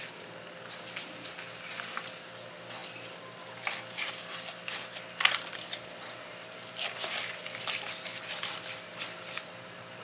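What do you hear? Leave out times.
Banana leaves rustling and crinkling softly in irregular little bursts as leaf-wrapped whole tilapia are handled and laid in a metal wok, over a faint steady hum.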